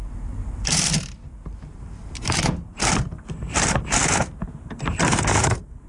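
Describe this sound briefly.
A ratchet turning a socket on a long extension, working the bolts of a van's gearbox mount bracket.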